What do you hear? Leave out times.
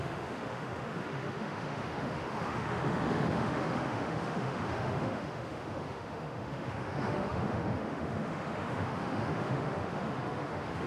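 Wind and water noise on a riverbank.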